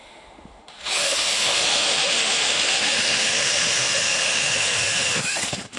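DeWalt cordless drill driving a StrikeMaster Mora hand ice auger through a Clam drill plate, boring down into snow and ice. The drill starts about half a second in, runs loud and steady at full speed for about four and a half seconds, then stops just before the end.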